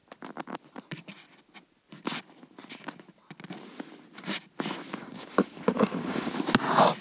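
Rustling, crackling and knocking from handling close to the microphone: fabric and pillow rubbing and bumping as someone shifts about. It gets denser and louder in the last few seconds, with one sharp knock near the end.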